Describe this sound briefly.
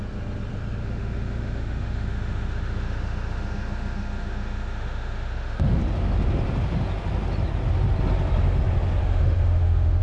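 Vehicle engine idling steadily.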